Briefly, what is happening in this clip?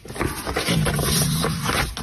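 Sheets of paper rustling and crinkling in the hands as pages are folded and opened out, with short irregular crackles.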